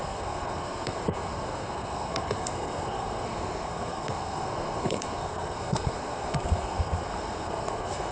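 Computer mouse clicks and keyboard taps, about a dozen short sharp ticks at irregular spacing, most of them bunched in the second half, over a steady background hiss.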